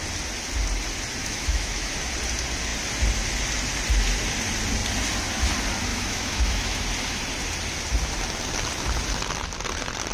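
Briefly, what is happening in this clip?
Steady rain falling on pavement and trees, an even hiss.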